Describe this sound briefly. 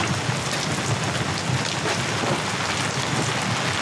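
Steady heavy rain falling, with scattered small clicks through it.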